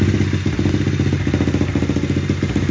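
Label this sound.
motorcycle engine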